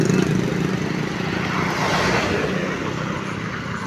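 A motor vehicle passing close by: its engine hum fades just after the start, then a swell of passing road noise about two seconds in dies away.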